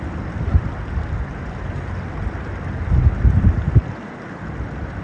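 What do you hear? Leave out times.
A flock of Canada geese honking.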